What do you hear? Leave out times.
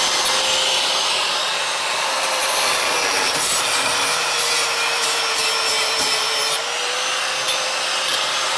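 Angle grinder with a cutting wheel running steadily and cutting into steel as it grinds off the raised lumps holding the old lower ball joint in the front suspension arm.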